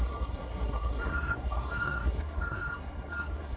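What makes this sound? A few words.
backup alarm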